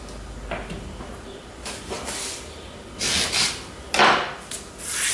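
Bananas being peeled by hand and broken into a plastic mixing bowl on a wooden cutting board: a series of short rustles and soft knocks, the loudest about four seconds in.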